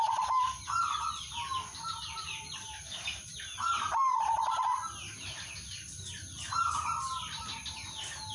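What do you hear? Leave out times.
Male zebra dove cooing.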